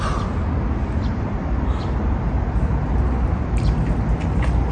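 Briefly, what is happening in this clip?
Outdoor ambience: a steady low rumble under a haze of noise, with faint short high chirps.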